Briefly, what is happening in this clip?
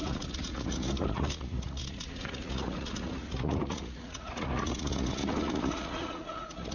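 Mountain bike descending a dirt trail: tyres rumbling over the ground and wind buffeting the microphone, with a few short squealing tones along the way.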